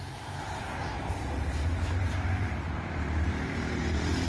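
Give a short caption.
Busy road traffic: cars and a minibus passing close by with a steady rumble, and car horns tooting a few times.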